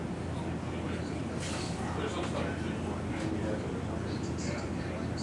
Bass Lake Cheese Factory - Lunch at the Bass Lake Cheese Factory
The sounds of eating lunch inside the Bass Lake Cheese Factory
Wisconsin, United States, March 2022